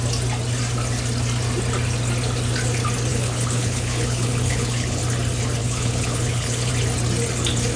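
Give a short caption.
Reef aquarium running: water trickling and splashing over a steady low hum from its equipment.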